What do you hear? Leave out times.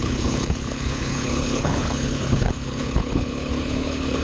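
Dirt bike engine running, its pitch rising and falling several times as it is revved up and down.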